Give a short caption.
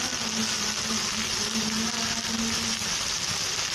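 Small-fish curry sizzling and bubbling in the pan as its little water cooks off.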